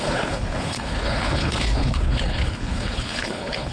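A car passing, its low rumble building to a peak about halfway through and then fading. Sharp snaps and crackles of bramble stems and twigs break in close by.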